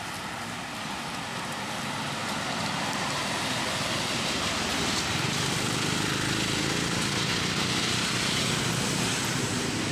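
A road vehicle passing: traffic noise that swells to a peak around the middle and fades toward the end.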